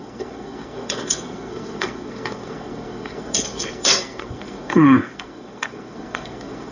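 Metal fork clinking and scraping on a ceramic plate: a few sharp clicks, the loudest about four seconds in, followed by a short sound falling in pitch.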